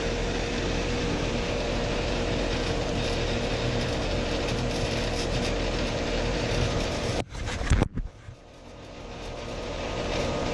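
Carrier heat pump outdoor unit running steadily, its compressor and condenser fan giving a constant noise with a steady tone through it. About seven and a half seconds in come a few knocks and a sudden drop in the sound, which then builds back up over two or three seconds.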